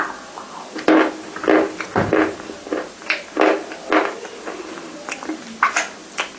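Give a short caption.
Close-miked chewing and crunching of hard clay cubes coated in roasted clay paste.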